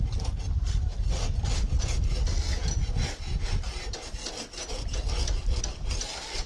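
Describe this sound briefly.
Hand scrapers rasping barnacles and marine growth off a sailing yacht's fibreglass hull, in many quick repeated strokes. A steady low rumble runs underneath.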